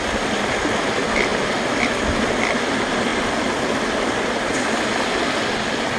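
Water rushing steadily over the rocks of a low-water bridge: a constant whitewater noise.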